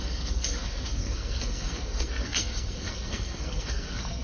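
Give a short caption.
A hiker walking through a tunnel.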